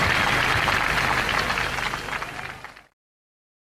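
Crowd applause with a fine crackle, fading out and cutting off about three seconds in.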